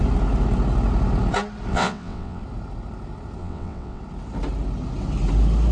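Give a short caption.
Fire engine's mechanical siren winding down.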